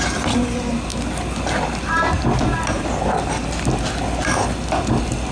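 A spatula stirring chunky mixed vegetables in simmering broth in a pot, with repeated short clicks and scrapes against the pot over a steady bubbling hiss.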